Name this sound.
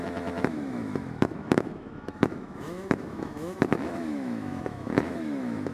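engine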